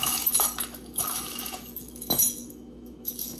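Jewelry pieces (necklaces, chains and pendants) clinking and jingling as they are handled and set down, with one sharper clink about two seconds in.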